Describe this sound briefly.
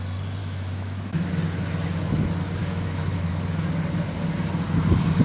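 Dewulf R3000 self-propelled potato harvester running steadily as it lifts potatoes.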